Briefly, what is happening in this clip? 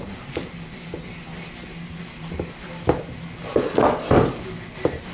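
Hands kneading and squishing a ground meat mixture in a stainless steel bowl.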